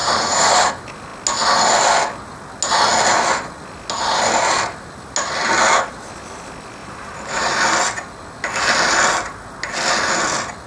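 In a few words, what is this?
honing stone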